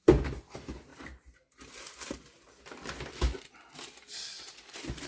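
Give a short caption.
Tissue paper crinkling and cardboard shoeboxes rustling as sneakers are unpacked, with a few sharp knocks of boxes and lids being handled.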